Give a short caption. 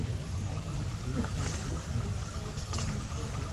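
Outdoor background noise: a steady low rumble with a few faint, short ticks scattered through it.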